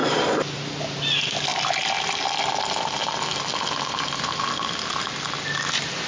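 A steady hiss from a camp stove's gas burner under a percolator, cut off abruptly about half a second in. Then coffee is poured from a stainless steel percolator into a ceramic mug, the splashing rising in pitch as the mug fills.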